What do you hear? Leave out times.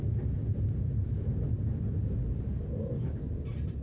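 Steady low rumble inside a passenger car of an ES2G Lastochka electric train running along the track.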